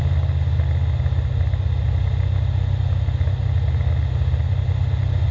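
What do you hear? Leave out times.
Light aircraft's Rotax four-cylinder engine and propeller droning steadily at climb power, heard inside the cockpit.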